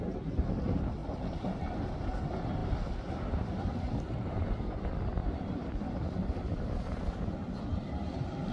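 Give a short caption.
Outboard motors on a center-console boat running at speed as it passes, with water rushing off the hull and wind buffeting the microphone.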